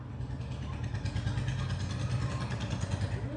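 A small engine running, getting louder from about half a second in, with a rapid even pulsing.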